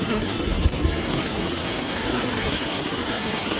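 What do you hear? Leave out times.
Hurricane-force wind and heavy rain making a steady, loud rushing noise.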